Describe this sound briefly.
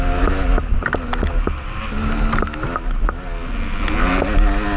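KTM enduro motorcycle's engine revving up and down while riding, its pitch climbing and dropping again and again with throttle and gear changes. A heavy wind rumble sits under it.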